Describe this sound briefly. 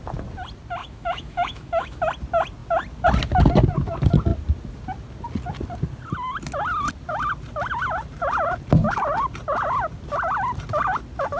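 Guinea pig wheeking.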